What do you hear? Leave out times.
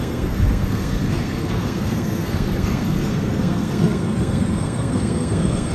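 BNSF freight train rolling past with a steady low rumble.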